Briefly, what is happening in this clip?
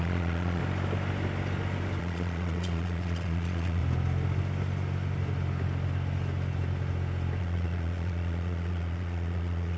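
Yanmar F215 compact tractor's diesel engine running steadily while it pulls a rotary tiller.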